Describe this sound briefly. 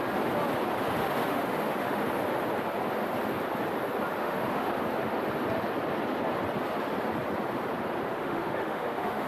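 Caspian Sea waves washing steadily against a breakwater of concrete armour blocks, with wind on the microphone.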